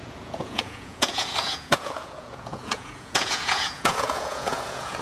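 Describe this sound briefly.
Skateboard being ridden.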